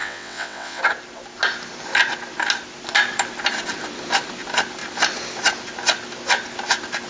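Small metal clicks and rubbing from a PL-259 coax plug's knurled coupling nut being screwed by hand onto the SO-239 antenna socket of a radio amplifier. The ticks come irregularly, about two or three a second.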